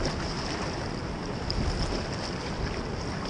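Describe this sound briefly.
Wind buffeting the microphone over the steady rush of a fast-flowing river, with a few faint clicks.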